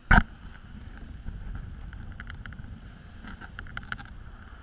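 Wind rumbling on the camera microphone over the wash of small surf breaking on the beach, with one sharp knock about a third of a second in and a few faint ticks later on.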